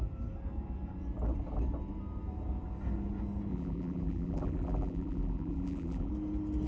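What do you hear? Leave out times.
Sydney light rail tram (Alstom Citadis) running along the street, heard from inside the car: a steady low rumble that grows slightly louder.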